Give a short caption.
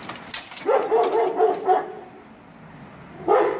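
Young Çapar Kangal dog barking repeatedly in clusters of deep barks, answering neighbouring dogs.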